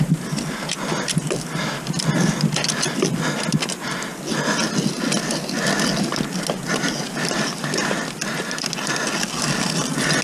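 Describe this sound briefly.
Metal climbing hardware clinking, carabiners and ice screws jangling on an ice climber's harness, with scattered sharp ticks and scrapes against the ice.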